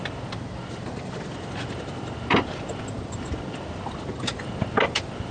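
Small metal parts of a scooter carburetor clicking and tapping as it is taken apart by hand with a screwdriver. There is a sharp click about halfway through and a louder quick pair of clicks near the end.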